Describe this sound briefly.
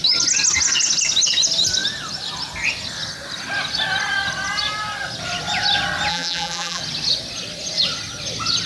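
Morning birdsong: several birds chirping and calling.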